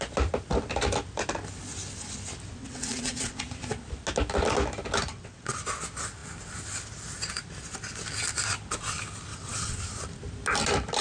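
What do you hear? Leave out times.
Small plastic toy kitchen pieces (toy plates, a cup, utensils) handled at a plastic toy sink, clattering and rubbing in scattered bursts.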